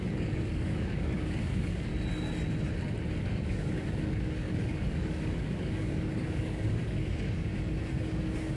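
Covered hopper cars of a long freight train rolling slowly past, their wheels giving a steady, dense rumble on the rails with a faint low tone coming and going.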